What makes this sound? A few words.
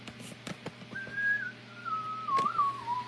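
whistling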